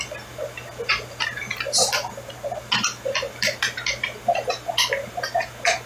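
Irregular sharp clicks and ticks, a few each second, over a steady low hum, heard through a camera submerged in an aquarium.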